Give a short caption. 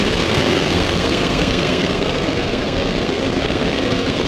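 Steady rush of airflow over a camera mounted under the wing of an Earthstar Thunder Gull JT2 ultralight in flight, with a faint steady engine tone underneath.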